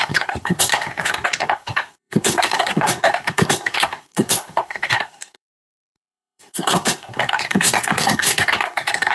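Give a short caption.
Typing on a typewriter-style keyboard with round keycaps.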